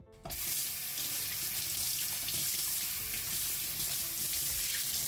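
Kitchen tap running into a stainless steel sink, the stream splashing over a hand held under it. The water starts about half a second in and then runs steadily.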